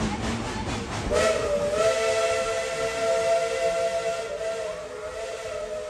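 Three-chime steam whistle of 1917 Baldwin narrow-gauge 4-6-0 ET&WNC No. 12 blowing one long, steady chord with steam hiss, starting about a second in and still sounding at the end. Before it, the train rumbles along the track.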